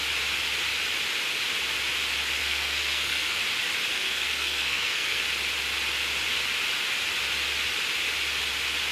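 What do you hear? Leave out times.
Steady background hiss.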